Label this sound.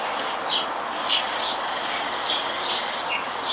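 bird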